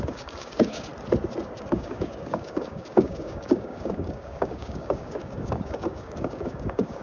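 Footsteps crunching in snow on a snow-covered wooden boardwalk at a steady walking pace, about two steps a second.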